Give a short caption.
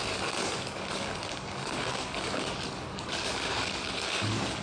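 Rustling and crinkling from handling a canvas school bag close to the microphone.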